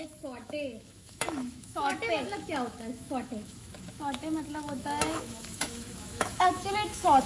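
A perforated steel skimmer scraping and stirring onions and garlic around a metal wok as they sauté in hot oil. The scraping strokes come about two a second, each falling in pitch, with metal clicks between them over a light sizzle, and they grow louder near the end.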